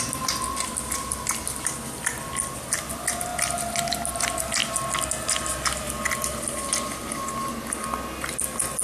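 Orange tabby cat eating wet pâté food from a ceramic bowl: quiet, irregular wet chewing and lapping clicks, a few a second, with a louder cluster near the end.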